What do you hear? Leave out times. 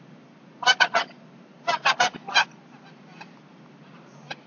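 Domestic fowl calling in short clucking bursts.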